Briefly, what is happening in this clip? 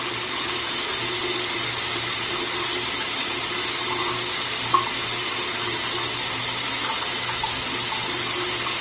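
Steady rush of running water from a bathroom tap or shower, with a low hum underneath.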